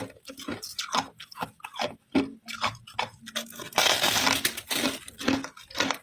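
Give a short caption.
Hard ice being bitten and chewed: dense, rapid, irregular crunching and cracking.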